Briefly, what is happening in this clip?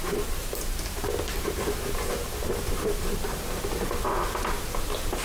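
Scattered light clicks and scratches of an Allen key turning the clamp screw of a Sena 30K helmet clamp mount, with hands handling the mount against the helmet shell.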